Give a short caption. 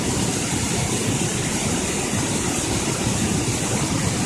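Water pouring over a low dam's spillway in a steady rushing roar.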